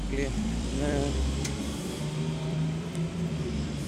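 Low, steady rumble of motor traffic on a street, with a few brief words from a voice in the first second or so.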